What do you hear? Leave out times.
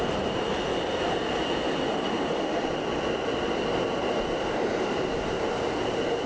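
Four-car Alstom R160A subway train rolling past and pulling away, its wheels giving a steady high-pitched squeal over the running noise.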